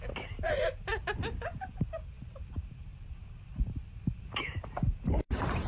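A dog sniffing and snorting with its nose pressed against a person's bare belly: quick breathy sniffs in rapid runs, then a quieter stretch with a few low thuds and another short run of sniffs. Near the end the sound cuts off abruptly.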